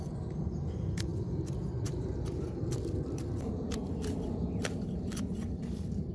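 A khurpi's flat metal blade scraping and cutting through a dense hibiscus root ball, with irregular sharp clicks as roots break, about one or two a second. A steady low rumble runs underneath.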